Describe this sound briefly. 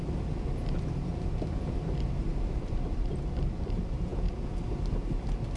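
Cabin noise inside a moving Jeep: a steady low rumble of engine and tyres on the road.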